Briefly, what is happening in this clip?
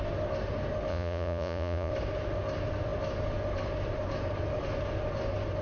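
1904 Sulzer tandem-compound steam engine and its flywheel generator running at a steady speed, with the belt-driven oil pump that returns oil from the drip tray to the oiler cap turning. It makes a steady mechanical hum with a constant whine above it and a regular light ticking.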